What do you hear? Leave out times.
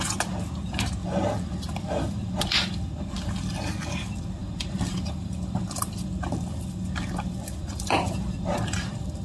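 Kitchen food-preparation handling sounds.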